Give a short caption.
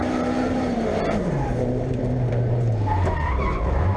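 Opel Ascona race car's engine heard from inside its caged cabin, revving hard with revs falling sharply and climbing back several times as the driver lifts and shifts for the bends of a hillclimb. Tyre squeal comes in as the car drifts.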